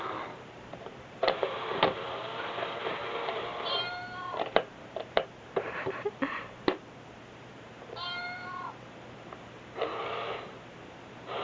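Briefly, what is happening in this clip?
A battery-powered toy cat coin bank set off again and again by a kitten pressing its lid.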